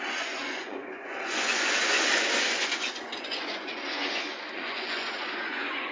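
A freight train of boxcars rolling past close by, its wheels running and rattling steadily on the rails. The noise swells louder about one and a half seconds in, with a few sharp clicks just after the middle.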